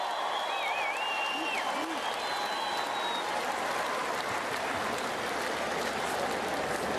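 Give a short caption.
Arena crowd applauding steadily.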